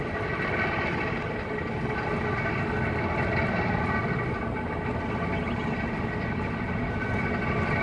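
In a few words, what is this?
machine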